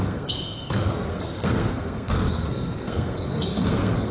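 Basketball being dribbled on a gym floor, with repeated short, high sneaker squeaks as players move. Voices murmur underneath.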